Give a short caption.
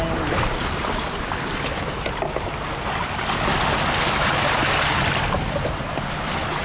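Strong wind buffeting the microphone with a steady low rumble, over choppy sea waves washing against a rocky shore.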